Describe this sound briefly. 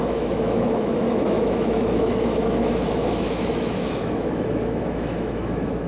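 Tokyo Metro Marunouchi Line subway train running between stations, heard from inside the car: a steady rumble of the wheels on the rails.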